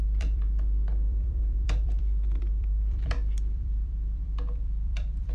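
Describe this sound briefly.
Irregular small clicks and taps of a screwdriver working a screw into the plastic chassis tub of a Tamiya TT-02 RC car kit near the motor, with the light knocks of the plastic parts being handled, over a steady low hum.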